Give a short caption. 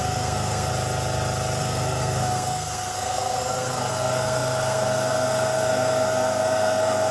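2-inch indexable shoulder-milling cutter on a CNC mill spindle, taking a light constant-ramp profiling cut in 4140PH steel at 1530 rpm. A steady hiss runs throughout.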